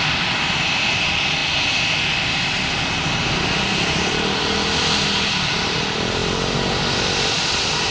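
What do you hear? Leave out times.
Airbus A319-131 taxiing at low power, its two IAE V2500 turbofan engines giving a steady jet whine with several high tones held over a rushing hiss.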